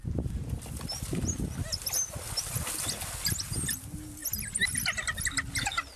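African wild dogs twittering: a rapid, continuous stream of short, high-pitched, bird-like chirps and squeals from the pack as it closes in on prey.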